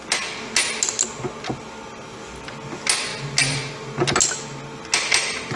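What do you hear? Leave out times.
Old ball bearings being forced out of a Bridgeport step-pulley bull gear housing on a rack-and-pinion arbor press: about ten sharp metallic cracks and knocks in irregular clusters as the bearings break loose and shift down the bore. A steady hum runs underneath.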